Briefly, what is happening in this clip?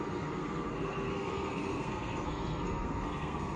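Two coupled locomotives approaching slowly along the track: a steady hum and rumble that grows gradually louder as they come nearer.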